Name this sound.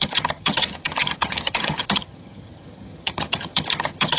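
keyboard typing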